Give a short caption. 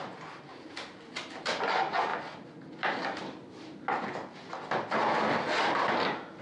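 RC jet vertical-stabilizer mold being worked by hand to free the part inside: a string of sharp clicks and knocks.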